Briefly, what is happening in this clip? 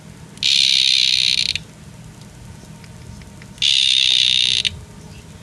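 A male poison dart frog calling.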